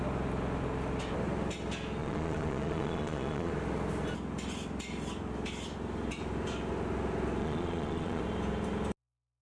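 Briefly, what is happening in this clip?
Busy stall noise: a steady low hum with irregular sharp metallic clicks and knocks.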